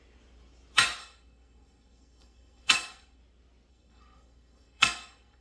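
Kitchen knife slicing through a large garlic clove, the blade knocking sharply on the cutting board three times about two seconds apart, with a fainter tap near the end.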